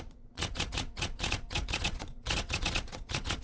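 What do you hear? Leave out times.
IBM Selectric electric typewriter being typed on quickly: rapid, loud clattering strikes of its golf-ball type element come in bursts with short pauses, over the steady hum of its running motor.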